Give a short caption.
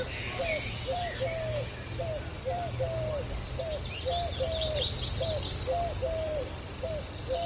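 Wild birds singing.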